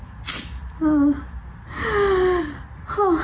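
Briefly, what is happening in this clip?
A woman's breath.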